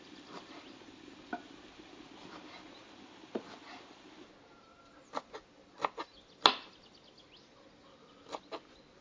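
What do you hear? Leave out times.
Scattered clinks, taps and scrapes of a knife on a ceramic plate and of jars and a teapot being handled, sharp and irregular over a faint steady background.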